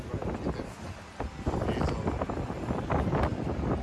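Wind buffeting an outdoor microphone over street noise, with indistinct voices.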